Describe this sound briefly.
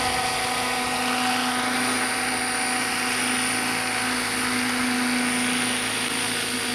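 Radio-controlled scale model Bell 206 JetRanger helicopter hovering low over the grass: steady rotor noise with a high, even whine.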